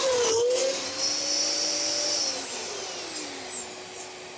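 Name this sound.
dowel drill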